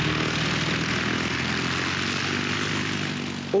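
A propeller aircraft's engine running with a steady droning hum, starting suddenly and easing off slightly near the end as a voice begins.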